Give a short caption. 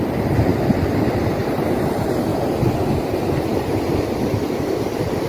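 Steady rushing of river water pouring over a concrete weir and out of its spillway channel.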